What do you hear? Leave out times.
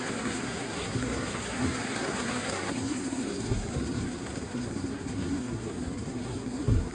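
Beef slices and onion rings simmering in soy-sauce braising liquid in a frying pan, a steady sizzle over a low hum, cooking so the beef softens.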